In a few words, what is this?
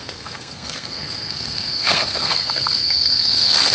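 insect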